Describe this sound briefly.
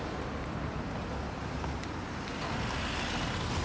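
City street traffic noise.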